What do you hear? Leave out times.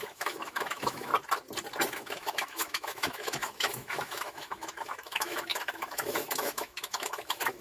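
Swill poured from a plastic bucket into a wooden trough.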